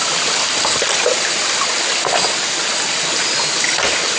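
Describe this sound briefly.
Shallow stream trickling steadily over rocks, with sharp knocks of wet stones being set against one another and a few short splashes as hands and feet move in the water.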